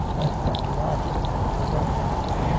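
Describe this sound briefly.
Muddy flash-flood water running in a shallow sheet over sand, a steady wash of flowing water with a few faint ticks.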